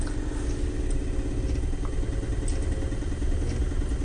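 Two electric powder tricklers, an AutoTrickler V3 and a SuperTrickler, running together with a steady motor hum as they trickle powder onto their scales toward the target charge weight. A few faint ticks sound over the hum.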